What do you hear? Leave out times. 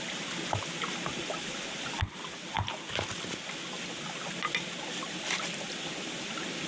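Small hammer striking layered rock to split it, sharp knocks.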